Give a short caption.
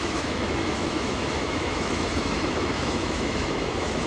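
Electric locomotive and a long train of container freight wagons passing close by on the main line.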